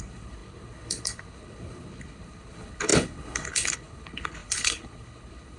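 Scattered small clicks and taps, some in quick pairs, of metal parts and a screwdriver against a Kershaw Chive pocket knife's metal handle as a tiny screw is started during reassembly.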